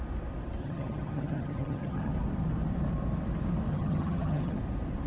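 Steady low rumble of a cruise ship's engines running, swelling a little for a couple of seconds midway.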